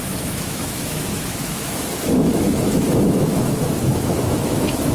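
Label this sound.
thunderstorm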